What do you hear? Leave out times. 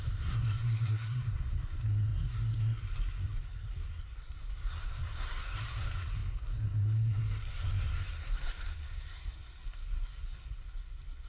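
Wind rumbling and buffeting on the camera's microphone as a snowboard slides downhill.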